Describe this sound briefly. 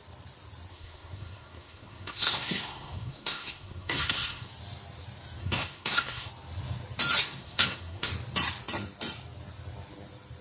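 A spatula stirring and scraping against a stainless steel wok while sliced celtuce and scrambled egg stir-fry with a steady sizzle. The strokes come in two runs of quick, sharp knocks, with only the sizzle between them.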